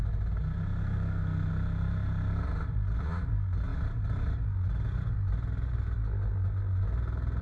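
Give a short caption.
Racing kart engine catching with a few irregular knocks and sputters.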